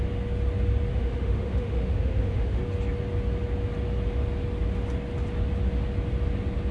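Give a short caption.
Jet airliner taxiing, heard from inside the passenger cabin: a steady low rumble of engines at idle and rolling wheels, with a constant steady whine over it.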